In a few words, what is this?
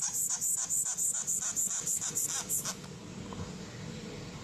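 sugar glider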